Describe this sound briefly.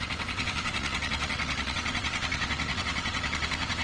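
John Deere 830's two-cylinder diesel tractor engine running steadily under load while pulling a weight sled.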